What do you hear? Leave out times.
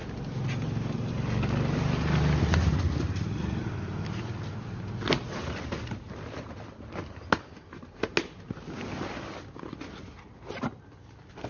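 Hands handling a cardboard delivery packet and the phone box inside it: scattered short clicks, knocks and rustles.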